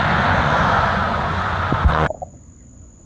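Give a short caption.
A road vehicle passing.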